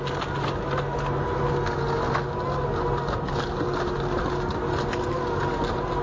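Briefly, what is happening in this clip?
Industrial toothed-rotor shredder chewing a whole log: wood cracking and splintering over the machine's steady drive drone.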